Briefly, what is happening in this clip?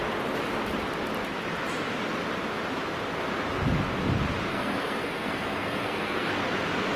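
Gulf of Mexico surf breaking gently on the beach below, a steady wash that rises and falls slowly.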